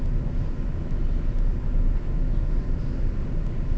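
Steady low rumble of room background noise, with a few faint ticks.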